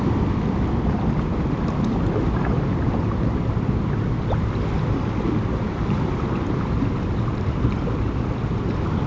大福村, Hsiao Liouciou Island - Small pier
Waves and tides, Small pier
Zoom H2n MS+XY
2 November 2014, 09:09